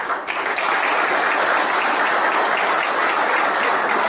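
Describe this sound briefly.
A seated group applauding.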